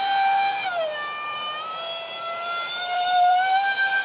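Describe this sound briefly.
Twin 5-blade electric ducted fans of a Freewing Su-35 RC jet screeching in flight.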